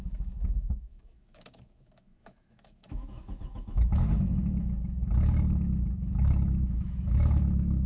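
Petrol car engine with no exhaust fitted, on year-and-a-half-old fuel after long standing: it runs briefly and dies about half a second in. About two and a half seconds in it starts again and catches, surging a few times before settling into a steady, even idle near 1000 rpm.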